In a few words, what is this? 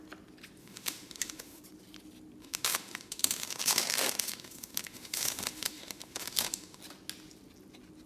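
foil wrapper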